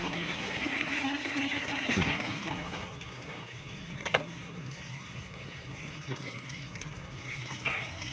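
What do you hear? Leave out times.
Tap water running into a plastic bucket.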